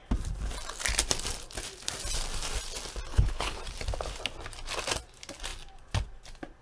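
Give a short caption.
Packaging of a 2014 Bowman Chrome football card box and its packs being torn and crinkled by hand, with a few soft thumps as the packs are handled.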